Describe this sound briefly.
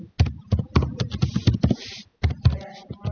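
Computer keyboard typing.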